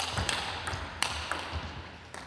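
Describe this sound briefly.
Table tennis rally.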